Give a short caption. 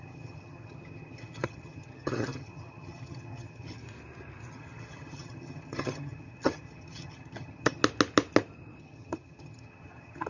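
Hands working soil and mum cuttings in a plastic pot: soft scattered rustles and taps, with a quick run of about six clicks near the three-quarter mark, over a steady low hum.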